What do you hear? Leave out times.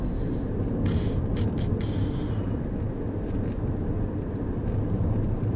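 Car interior noise while driving slowly: a steady low rumble of engine and tyres on the road.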